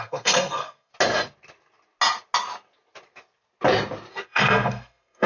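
A metal slotted spoon scraping and clinking against a stainless steel saucepan as cooked penne is scooped out and dropped into a frying pan, in about five short clatters with pauses between.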